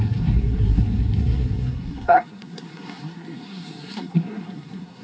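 Fishing boat's engine running with a low rumble that cuts off abruptly about two and a half seconds in, with a short beep as it stops; afterwards only faint water and wind.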